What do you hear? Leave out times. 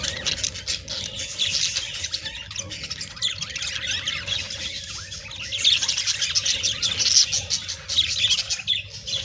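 A flock of budgerigars chattering and chirping all at once in a busy, unbroken din of warbling calls.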